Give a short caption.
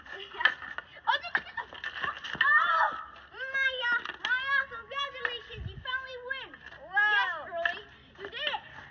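Children's voices calling out during a street-hockey game, with frequent sharp clacks of hockey sticks and a ball hitting the asphalt.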